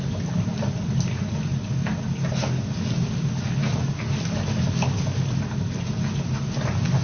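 Whippet puppies eating together from a shared bowl: scattered small wet licks and clicks over a steady low hum.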